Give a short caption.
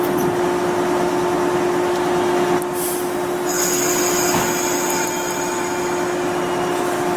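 Electric commuter train standing at the platform, its onboard equipment humming steadily at a few fixed pitches.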